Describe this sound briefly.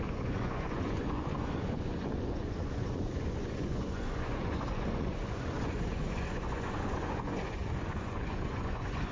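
Wind rushing over the microphone as a mountain bike rolls fast down a dirt trail, with tyre noise and knocks and rattles from the bike over bumps.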